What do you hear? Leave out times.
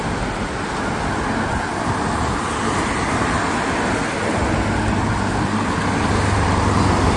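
City street traffic: steady road noise.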